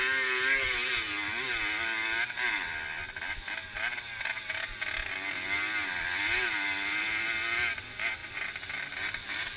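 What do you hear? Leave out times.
Small two-stroke moped engine racing over rough grass, its pitch rising and falling again and again as the throttle is worked, over a constant rushing noise.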